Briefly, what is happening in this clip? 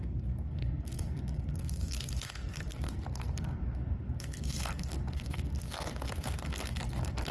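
Waxed paper wrapper of a 1993 Topps baseball card pack being crinkled and torn open by hand.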